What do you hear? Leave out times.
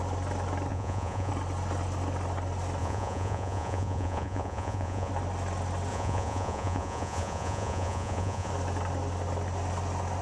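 Single-engine light airplane's engine and propeller running steadily at taxi power, heard inside the cabin as a low, even drone while the plane rolls onto the runway.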